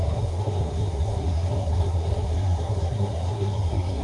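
Large sound-system speaker stack playing a loud, steady test noise, heaviest in the deep bass, while the system is being tuned against a spectrum analyser.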